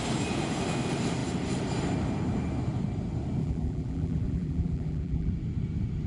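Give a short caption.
Batik Air Airbus A320's twin jet engines spooling up to take-off thrust.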